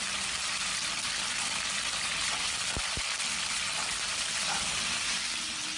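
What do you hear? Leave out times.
Thin beef slices frying in a shallow pool of hot oil on a platter over a flame, giving a steady sizzling hiss.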